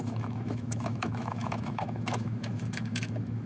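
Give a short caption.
Scattered sharp plastic clicks and knocks from the Lexus RX330's engine-bay fuse box housing being handled and clipped into place by hand.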